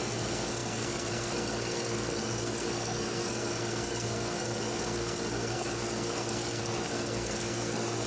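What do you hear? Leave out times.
Engine-driven welding machine running steadily.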